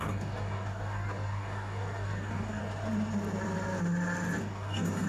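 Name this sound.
lathe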